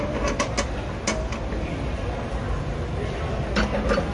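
Light metallic clicks and clinks of gas-stove burner heads and caps being lifted off and set back onto their burner bases, irregular, with several in the first second and a half and a cluster near the end. A low steady hum lies underneath.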